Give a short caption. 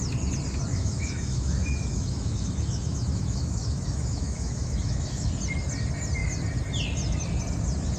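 Dawn ambience: insects chirring steadily over a low, even background rumble.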